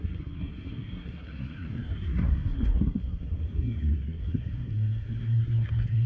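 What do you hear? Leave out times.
Underwater sound.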